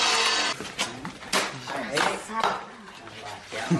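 Three sharp cracks about half a second apart near the middle, from the crisp skin of a whole roast pig being handled and readied for carving with a cleaver.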